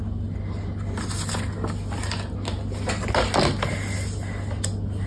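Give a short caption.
Card and paper being handled and slid about on a plastic paper trimmer.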